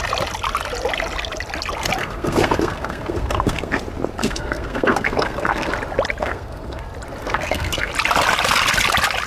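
Water trickling and splashing around a bamboo-framed landing net full of live carp, with many small flicks and slaps as the fish thrash in the mesh. A louder, longer splash comes a little before the end as the net is swished through shallow muddy water.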